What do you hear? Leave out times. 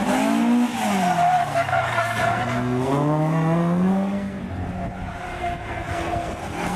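Toyota AE86's 4A-GE four-cylinder engine revving up and down over and over as the car is drifted in circles, with the rear tyres spinning and squealing.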